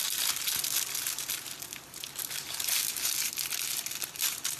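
Clear plastic wrapping crinkling and crackling as fingers pick and pull at it to get it open, in irregular small crackles with a few sharper ones.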